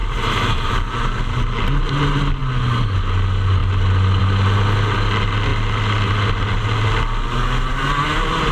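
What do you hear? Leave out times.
Shifter kart engines (125cc two-stroke singles) heard onboard in a large pack.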